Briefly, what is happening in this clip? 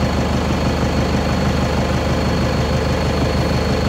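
Vehicle engine idling steadily, with a thin steady high tone above it.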